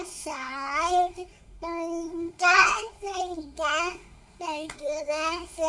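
A young child singing a nursery rhyme alone, without accompaniment, in short drawn-out phrases with brief pauses between them.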